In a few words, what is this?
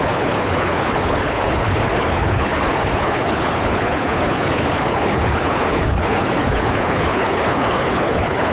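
flowing water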